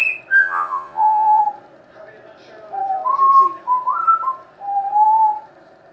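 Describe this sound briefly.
Pet parrot whistling two short phrases of clear notes that step and glide up and down in pitch.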